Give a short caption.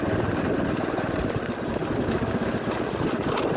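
A vehicle's engine running steadily while riding along a bumpy dirt track, with road and wind noise and a few short knocks.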